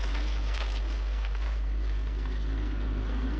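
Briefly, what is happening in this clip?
Heavy coal-hauling dump trucks passing on a muddy haul road: a loud, steady deep rumble of diesel engines and tyres, mixed with wind buffeting on the microphone.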